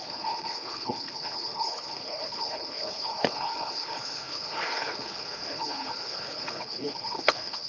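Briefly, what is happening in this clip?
Steady high-pitched drone of insects such as cicadas or crickets.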